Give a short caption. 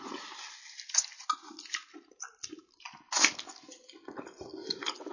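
Close, wet mukbang eating sounds of people eating roast pork with their fingers: chewing, lip-smacking and sucking at meat and bone, with many irregular small clicks.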